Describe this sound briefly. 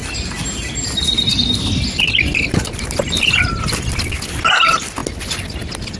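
Gloved hands scooping and spreading compost over seed furrows, with soft rustling and scraping of soil and mulch. A few short bird chirps sound over it.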